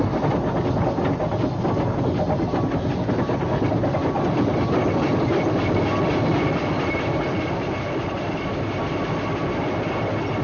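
Steam traction engine on the move, its exhaust beating in a quick, even rhythm.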